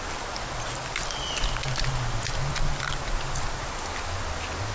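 Handling of a freshly caught bass while the hook is worked out of its mouth: a scatter of sharp clicks and ticks, about one every half second, over a low rumble.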